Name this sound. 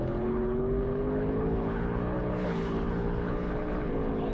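car engine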